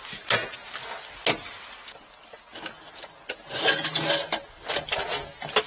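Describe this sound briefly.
Scattered clicks and knocks of metal band hose clamps and hoses being handled and fitted.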